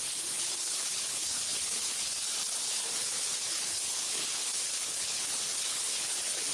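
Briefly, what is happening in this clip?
Steady rain falling on paving, an even, unbroken hiss.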